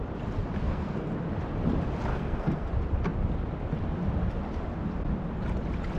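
Wind buffeting the microphone over ocean surf and water sloshing around a kayak, with a few short sharp splashes about one and a half to three seconds in.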